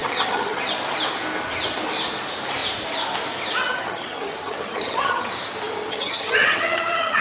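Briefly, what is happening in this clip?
Small birds chirping in a garden: many short, quick downward-sweeping chirps through the whole stretch.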